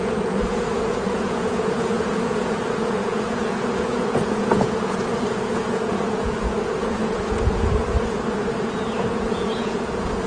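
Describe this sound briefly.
Honeybees buzzing in a steady, dense hum from an opened Langstroth hive under inspection, the sound of a well-populated colony.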